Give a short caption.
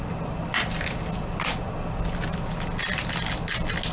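Trading card pack wrappers being torn open and handled.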